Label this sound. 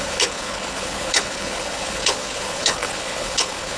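clock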